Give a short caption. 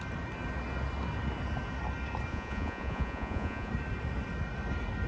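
Railroad crossing warning bells ringing steadily over the rumble of cars and a pickup truck driving across the crossing.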